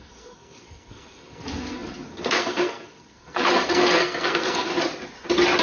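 A wooden kitchen drawer pulled open and the utensils inside rattled and clattered as someone rummages through them for a spatula. It starts faint about two seconds in and turns to loud, busy clattering from about three and a half seconds in, with a short pause near the end.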